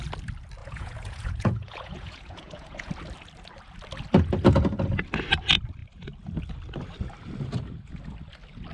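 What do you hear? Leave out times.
Lake water lapping and splashing against a kayak close to the microphone as it moves along.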